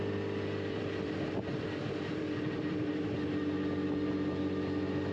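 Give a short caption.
Yamaha FJR1300 motorcycle's inline-four engine running steadily at cruise, heard from on the bike.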